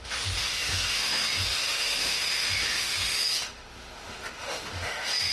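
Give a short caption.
Cordless power tool with a bit cutting into the steel flexplate, enlarging its bolt holes for an LS engine swap.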